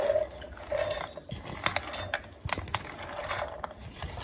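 Boiled chana dal tipped from a perforated metal strainer into a stainless-steel mixer-grinder jar, pushed along by hand: metal scraping on the jar rim and dal pattering into the steel jar, with a few sharp clicks.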